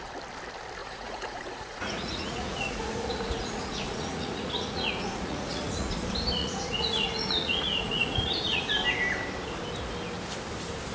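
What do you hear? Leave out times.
Outdoor ambience.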